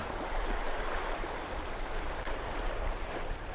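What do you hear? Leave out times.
Small waves washing and splashing against jetty rocks.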